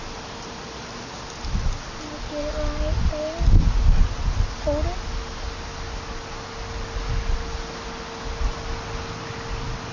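Wind buffeting the microphone in irregular gusts, strongest a couple of seconds in, with a few brief murmured vocal sounds from a young voice and a faint steady hum underneath.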